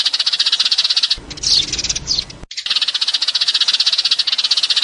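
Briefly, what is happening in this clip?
A flock of sparrows chirping and chattering in a continuous, dense chorus.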